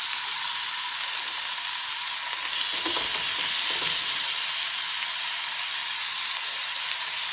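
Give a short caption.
Raw chicken breasts sizzling in hot oil in a nonstick frying pan as pieces are laid in with tongs.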